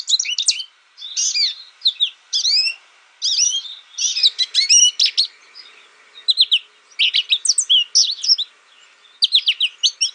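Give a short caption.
American goldfinch singing: quick runs of high twittering chirps and warbled phrases.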